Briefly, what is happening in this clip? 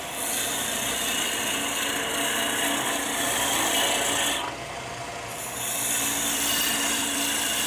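A turning gouge taking a shear cut on a maple blank spinning at about 1500 to 1600 rpm on a Robust wood lathe, making a steady cutting noise.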